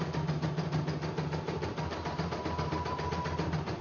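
CNY E900 computerized embroidery machine stitching at a fairly fast speed: a rapid, even ticking from the needle mechanism over a steady motor hum.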